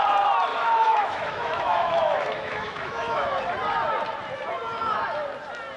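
Several voices shouting and cheering together in celebration of a goal: loud at first, then slowly dying down.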